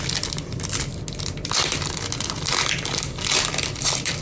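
Foil wrapper of a 2021 Bowman Platinum baseball card pack crinkling and tearing as it is opened and the cards are pulled out, in a run of uneven crackles, loudest about one and a half and two and a half seconds in.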